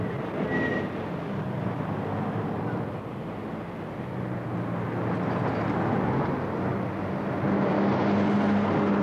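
A motor vehicle engine running steadily with a low hum, growing louder near the end.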